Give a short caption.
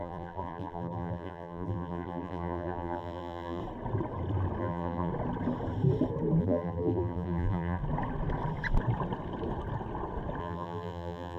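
Muffled, rushing and gurgling water.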